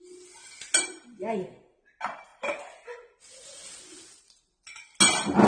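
Wooden chopsticks clicking and scraping against ceramic plates of noodles while two people eat, with short, soft mouth and voice sounds. About four and a half seconds in, a loud, dense burst of sound starts and keeps going.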